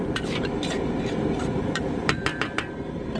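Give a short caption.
Vegetables frying in a large wok.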